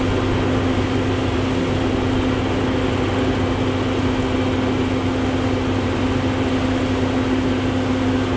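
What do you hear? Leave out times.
Steady mechanical whine with a held pitch, typical of a small drone's propellers.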